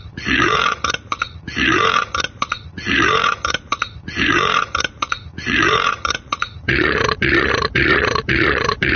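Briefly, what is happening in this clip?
A man's loud belch, edited into a steady repeating loop.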